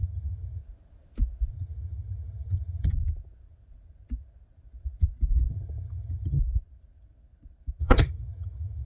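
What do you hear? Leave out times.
Scattered small clicks and soft low knocks from hands working deer belly hair and thread on a hook held in a fly-tying vise.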